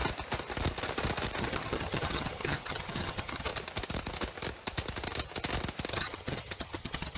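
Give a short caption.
Firecrackers packed inside a burning Ravana effigy going off in a long, dense chain of rapid bangs and crackles.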